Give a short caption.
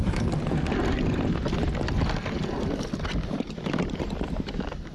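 Clunks, knocks and rattles of gear being handled in a fishing kayak.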